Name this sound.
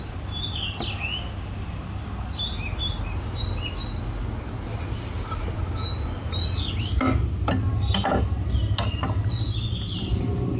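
handsaw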